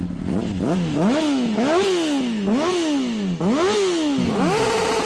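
Motorcycle engine being revved in several quick throttle blips, the pitch climbing and falling back each time; near the end it is held up briefly before falling away.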